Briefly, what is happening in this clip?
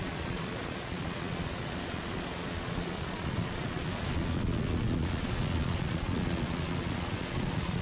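Buckingham Fountain's many water jets spraying and splashing into the basin: a steady rushing hiss.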